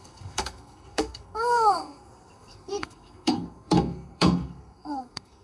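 A toddler babbling in short wordless sounds, among a few sharp knocks; the three loudest knocks come in quick succession, about half a second apart, just past the middle.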